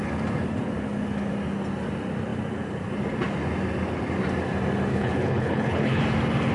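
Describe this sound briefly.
HGV lorry's diesel engine and road noise heard from inside the cab, moving slowly in traffic.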